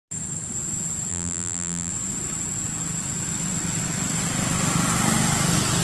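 Steady low motor-like drone, with a thin, steady high whine above it; the sound cuts out for a moment just after the start.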